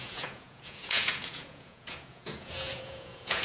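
Brown kraft-paper sewing pattern being handled and folded on a wooden table: several short rustles and crinkles of the paper, with one sharp, sudden sound about a second in, the loudest moment.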